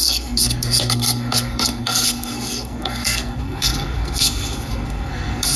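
Metal fork scraping thick cornbread batter out of a plastic mixing bowl into a glass baking dish: a string of short scrapes and light clicks of the fork, over a low steady hum.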